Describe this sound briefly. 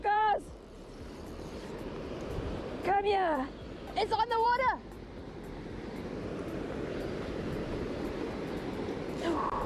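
Waves breaking and washing up a sandy beach, a steady rush of surf. A person's short voiced exclamations cut in several times over it.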